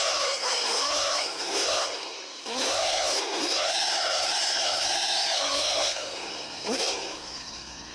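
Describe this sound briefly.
Die grinder spinning a wire cup brush against sheet steel, stripping paint off the lip of a hole. Its whine rises and falls in pitch as the brush is pressed on and eased off.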